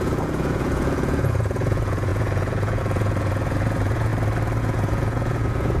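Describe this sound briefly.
Motorcycle engine running steadily at an even cruising speed, heard from on the bike while riding.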